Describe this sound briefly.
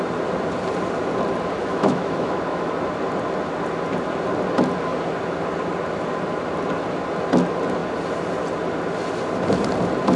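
Steady road and tyre noise of a car driving at expressway speed, heard from inside the car.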